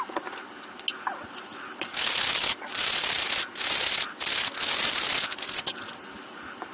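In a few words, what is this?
toothbrush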